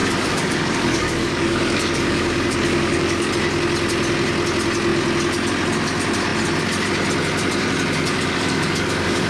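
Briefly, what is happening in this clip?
Mahindra Yuvo 575 four-cylinder diesel tractor running steadily while powering an Aambal straw baler through its PTO. The engine and baler make a continuous mechanical drone with a regular repeating beat.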